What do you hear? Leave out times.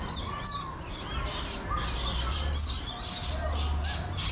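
A flock of birds squawking and chirping, many short calls overlapping, over a low rumble.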